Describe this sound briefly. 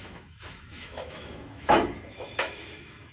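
A run of knocks and clunks from things being shifted and set down on a kitchen counter while it is wiped clean.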